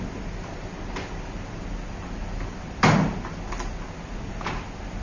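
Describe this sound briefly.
Loud, irregular knocks and clatters of metal parts, as fabric is laid out and clamped on the metal frame of a multi-head embroidery machine, over a steady low machinery hum.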